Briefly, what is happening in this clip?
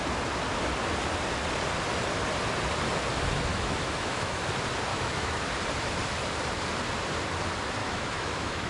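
Mountain stream rushing over rocks.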